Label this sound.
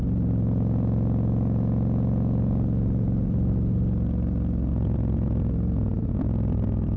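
motorcycle engine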